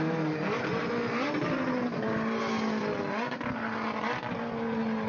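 Four-rotor rotary engine of a Nissan GT-R R35 drift car running hard. Its note steps up and down several times as the throttle is worked, with tyre squeal from the slide.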